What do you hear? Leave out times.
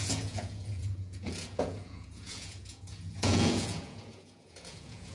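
Tie wire being twisted onto steel rebar crossings with a hooked hand tool: repeated small scraping clicks of steel on wire.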